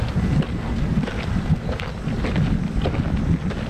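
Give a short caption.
Wind buffeting the microphone of a GoPro worn on a dog's harness: a steady, uneven low rumble, with scattered small clicks through it.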